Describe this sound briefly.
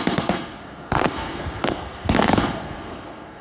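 Aerial fireworks bursting.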